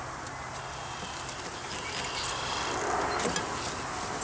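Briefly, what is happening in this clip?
Metal hive tool prying and scraping at a feeder can jammed in a wooden bee package box.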